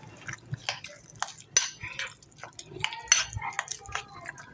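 Metal spoon stirring a wet minced-chicken mixture in a glass bowl: soft, irregular scrapes and clinks against the glass, a couple of them sharper.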